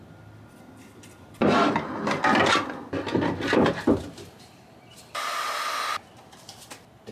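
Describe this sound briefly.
Hard 3D-printed plastic prop parts handled, knocked and rubbed together on a wooden workbench as they are glued up, a flurry of knocks and scrapes.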